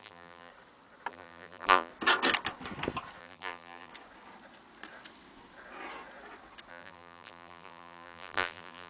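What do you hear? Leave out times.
Handling noises from a vintage portable typebar typewriter: irregular metal clicks and knocks with bursts of rustling and scraping.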